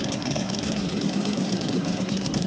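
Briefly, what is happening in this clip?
Twin-supercharged hot rod engine idling with a fast, even pulse.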